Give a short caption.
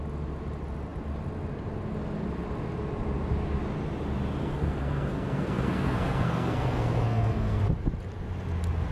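A cement mixer truck's engine grows louder as the truck comes up alongside and passes close to a bicycle.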